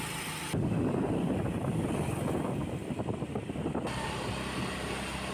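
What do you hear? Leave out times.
Motorcycle engine running in street traffic.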